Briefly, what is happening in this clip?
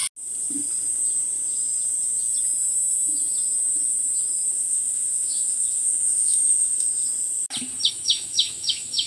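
A steady, high-pitched insect drone.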